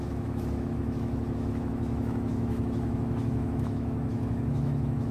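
Diesel engine of a 2002 Sterling LT8500 rear-loader garbage truck running steadily, with a lower note joining in near the end.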